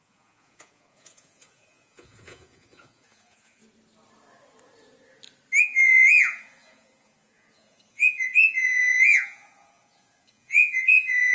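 Indian ringneck parakeet whistling: three short whistled phrases in the second half, each about a second long, wavering in pitch and ending in a quick falling glide.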